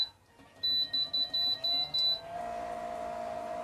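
Philips induction cooktop beeping: one high beep as the power button is pressed, then a run of about six quick beeps as the setting is stepped through. After that the cooktop's hum rises briefly and settles into a steady whine as it starts heating.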